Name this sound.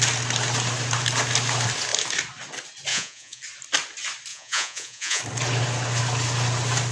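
electric motor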